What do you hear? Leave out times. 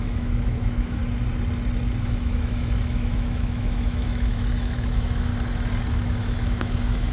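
Märklin 88468 Z-scale Class 460 model electric locomotive running around the layout track.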